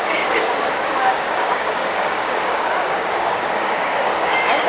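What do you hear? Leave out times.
Steady hubbub of a crowd, many people talking at once with no single voice standing out.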